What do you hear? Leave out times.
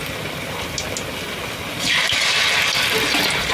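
Battered saba banana fritters deep-frying in hot oil in a wok: a steady sizzle that swells louder several times, with a few short clicks.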